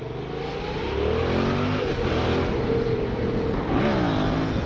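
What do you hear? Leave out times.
Motorcycle engine revving up as it pulls away, rising in pitch.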